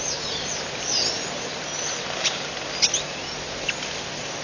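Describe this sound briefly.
Wild birds chirping and calling now and then, short high chirps scattered throughout, over a steady outdoor hiss and a faint low hum.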